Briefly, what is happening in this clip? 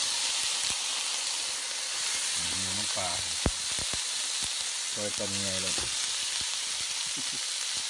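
Boiled, sliced pork belly sizzling steadily in a hot frying pan with no oil added, its fat starting to render. The sizzle grows louder as more pieces go in, with two sharp clicks along the way.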